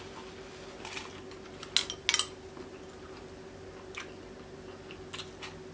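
A person chewing food, with a few short sharp wet clicks from the mouth; the loudest pair comes about two seconds in. Later a spoon takes rice from a glass bowl. A faint steady hum runs underneath.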